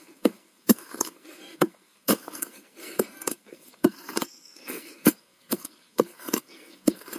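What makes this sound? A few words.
pick-mattock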